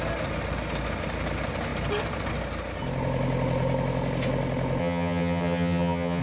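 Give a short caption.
Diesel engines of a Mahindra tractor and a JCB 3DX backhoe loader running.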